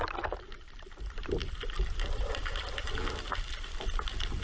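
Muffled underwater sound picked up by a camera held below the sea surface: a steady low rumble with many faint scattered clicks and crackles.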